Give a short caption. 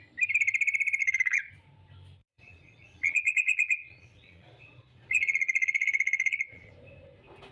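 Yellow-vented bulbul (trucukan) calling.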